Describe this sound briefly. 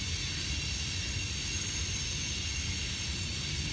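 Coal train's freight cars rolling past, a steady rumble of steel wheels on the rails.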